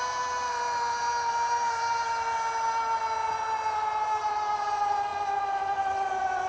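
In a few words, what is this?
singing voice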